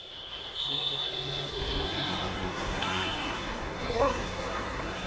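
Busy city street traffic, with car horns sounding several times over the steady rumble and people's voices in the background.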